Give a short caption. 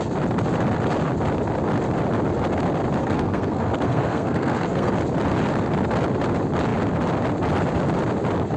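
Loud, steady wind noise on a microphone held outside the window of a moving passenger train, over the constant running rumble of the coach on the track.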